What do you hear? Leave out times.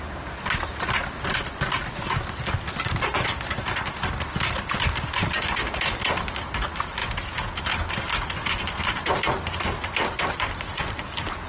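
Hand tools on metal standing-seam roof panels: a hammer and a hand seaming tool striking and clamping the sheet metal, making irregular sharp metallic taps and clicks.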